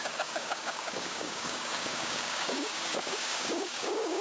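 Motorboat under way, its motor running steadily under wind buffeting the microphone and the rush of water past the hull. Faint wavering pitched sounds come and go over it, more of them near the end.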